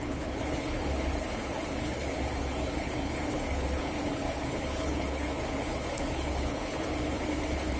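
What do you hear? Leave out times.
Loud, steady drone of boiler-room machinery running, with a steady hum and a low rumble that swells and fades. A few faint clicks of pliers and a wrench working on the brass fittings.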